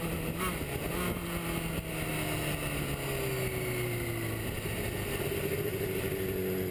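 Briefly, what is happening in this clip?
Motorcycle engine running on the move, its pitch rising and falling several times with the throttle and gear changes, over steady wind and road noise.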